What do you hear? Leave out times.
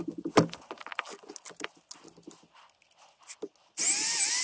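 Cordless drill driving self-tapping screws into PVC pipe.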